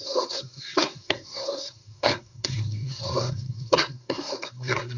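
Metal slotted spoon stirring a thick, wet filling in a kadai, with sharp scrapes and clicks of metal on the pan every second or so.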